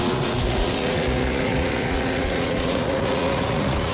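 Air-cooled flat-four engine of a VW Beetle running loud as the car drives, its pitch rising slowly and steadily as it accelerates.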